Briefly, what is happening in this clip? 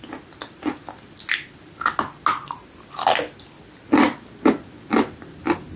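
Close-miked bites and chewing of crisp meringue coated in sour cream.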